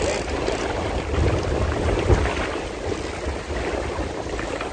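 Water lapping and washing against the shoreline rocks, with a low rumble of wind on the microphone.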